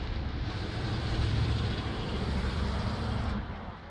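A motor vehicle running, a low engine rumble that swells about a second in and fades away shortly before the end, as a vehicle passing by would.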